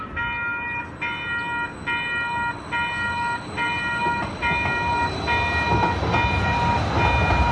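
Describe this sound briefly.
Level-crossing warning bell ringing in rapid, even strokes while the crossing is active.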